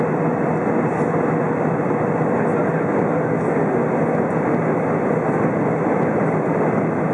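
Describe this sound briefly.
Steady cabin noise inside an Airbus A320 airliner descending toward landing: engine and airflow noise heard from a window seat.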